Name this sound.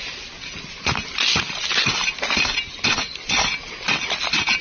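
digging tool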